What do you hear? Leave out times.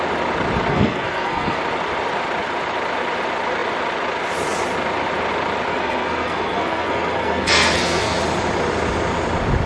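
Airbus A330-243F freighter's Rolls-Royce Trent 700 turbofans at takeoff thrust during the takeoff roll: a steady distant roar with a whine. Wind thumps on the microphone now and then.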